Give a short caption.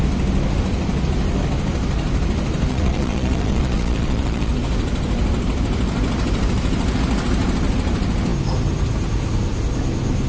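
A ferry's diesel engines running with a steady low hum and rumble, heard from on board.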